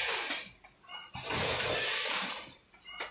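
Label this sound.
packing machine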